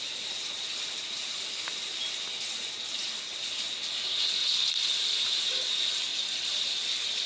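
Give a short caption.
Kitchen tap water running steadily into a ceramic bowl in a stainless steel sink as a raccoon washes it with its paws, with a few faint clinks.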